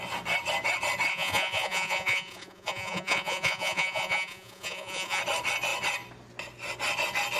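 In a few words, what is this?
scraping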